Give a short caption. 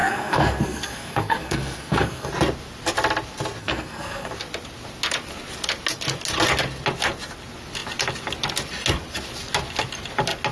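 Irregular light clicks and taps, some sharper than others, as a motherboard is lowered into a computer case and pressed and nudged into place on its standoffs.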